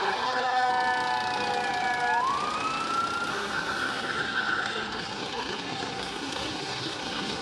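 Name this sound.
fire truck siren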